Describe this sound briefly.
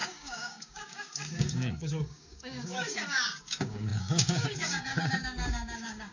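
Several people talking, with some laughter and a few sharp clicks.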